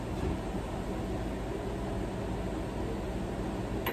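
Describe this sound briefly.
Steady roar of a commercial wok range's gas burner and exhaust hood running, with a few sharp clanks of a metal ladle against the wok.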